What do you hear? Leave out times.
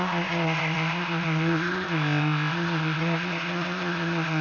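Echo CS-590 Timberwolf two-stroke chainsaw with a 20-inch bar running at full throttle under load as it cuts through a large log.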